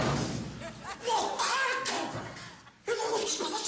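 A sudden thump of hands slapping down on a wooden desk just after the start, followed by laughter and wordless vocal sounds.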